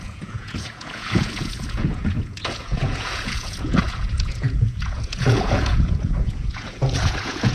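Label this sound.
water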